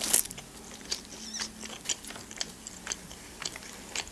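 Close-miked mouth sounds of someone chewing a bite of pide (Turkish flatbread pizza): soft, wet clicks and smacks at irregular intervals. The loudest smack comes just after the start.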